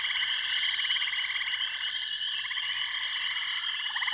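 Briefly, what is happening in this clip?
Dense chorus of frogs in a tropical jungle soundscape: a steady high trilling.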